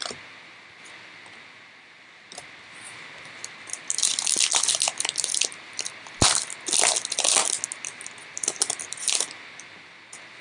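A Panini Elite basketball card pack's wrapper being torn open and crinkled in bursts for about six seconds, with one sharp snap partway through.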